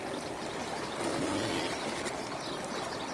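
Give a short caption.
Water lapping and trickling steadily against the hull of a small boat moving slowly across calm water.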